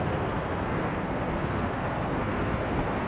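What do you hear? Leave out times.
Steady loud rush of airflow buffeting an externally mounted camera on a small low-wing airplane in flight, with the airplane's engine noise blended in.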